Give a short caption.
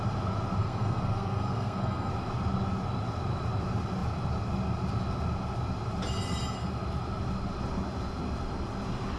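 Duewag GT8 articulated tram running.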